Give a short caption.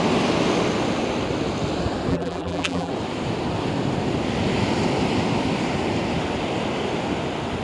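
Ocean surf breaking and washing in over shallow sand around the angler's legs, swelling and easing as each wave comes in, with wind buffeting the microphone.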